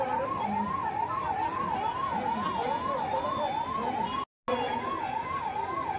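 Ambulance siren sounding a fast warble, rising and falling about two and a half times a second. The sound cuts out for a moment about four and a half seconds in.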